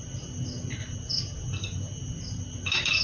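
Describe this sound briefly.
Melted butter with a bay leaf sizzling faintly in a nonstick frying pan.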